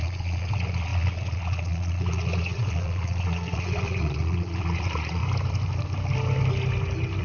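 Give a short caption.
Water trickling and rushing along the hull of a moving pontoon boat, over a steady low rumble.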